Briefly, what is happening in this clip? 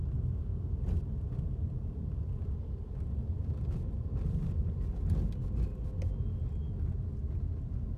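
Car on the move: a steady, loud low rumble of engine and road noise, with scattered light clicks and knocks.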